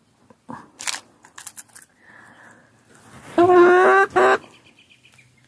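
Hen pecking at mealworms in a plastic bowl with a few faint taps, then giving a loud squawk, one longer note followed by a short one, about two-thirds of the way in.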